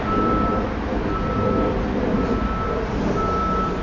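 A vehicle's reversing alarm beeping at one steady pitch, about once a second, over a constant low rumble of engine and street noise.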